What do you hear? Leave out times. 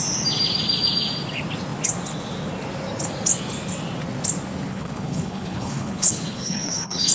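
Birdsong: many short, high chirps.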